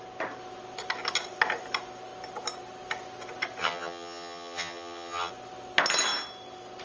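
Small metal clicks and taps as the bit and collet nut of a CNC router's spindle are handled by hand during a tool change, over a faint steady hum. Near the end comes one louder rush of noise lasting about half a second.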